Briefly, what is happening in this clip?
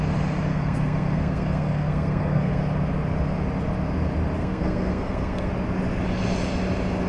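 Twin-engine jet airliner climbing out after takeoff, its engines giving a steady, loud roar with a low hum underneath.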